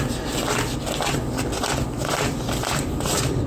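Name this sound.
paper money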